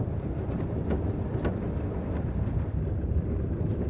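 Pickup truck driving along a rough dirt road, heard from its open bed: a steady rumble of engine and tyres on gravel with wind buffeting the microphone, and a few short knocks as it goes over bumps.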